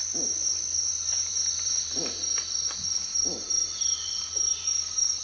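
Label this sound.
titi monkey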